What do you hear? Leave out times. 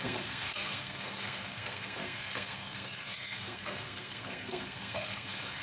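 Okra frying in a metal kadhai, sizzling steadily while a spatula stirs it, with irregular clicks and scrapes of the spatula against the pan.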